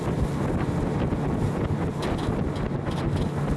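Wind buffeting the microphone on a moving aluminium river boat, over the steady drone of the boat's motor.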